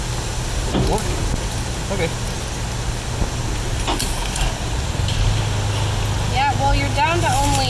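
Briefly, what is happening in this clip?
A few faint, sharp clicks as a knife parts strands of the loaded rope's core.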